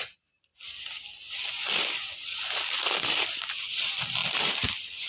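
Dry, ripe wheat stalks rustling and crunching as they are grabbed by hand and cut close to the ground with a hand sickle, in repeated strokes roughly once a second. There is a short break in the sound just under half a second in, and a dull thump about four and a half seconds in.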